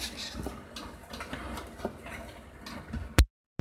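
Light clicks, taps and rustling of a hang-on algae scrubber unit, its airline tubing and cable being handled and fitted against an aquarium's glass rim. A sharp click comes near the end, followed by a moment of dead silence.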